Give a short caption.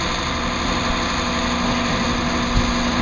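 Diesel engine of a CCC Integrated Rear Loader garbage truck running.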